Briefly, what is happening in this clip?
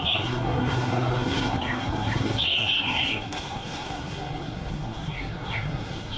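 Birds chirping in short clusters of high chirps, a few times, over a low steady hum.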